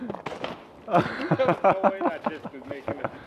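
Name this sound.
voices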